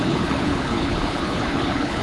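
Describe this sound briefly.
A loud, steady mechanical drone with a faint hum, unchanging throughout.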